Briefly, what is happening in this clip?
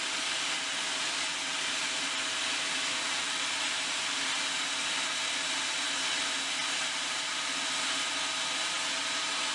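An Aigostar food processor's motor running steadily at speed, with a constant whine, as its blades mince onion.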